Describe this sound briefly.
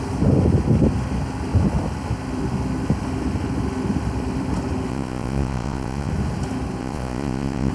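John Deere 455 lawn tractor's three-cylinder diesel engine running steadily as it drives, with a few brief louder surges.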